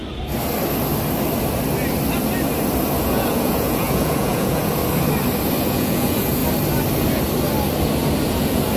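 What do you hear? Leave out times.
Jet airliner engines running on an airport apron.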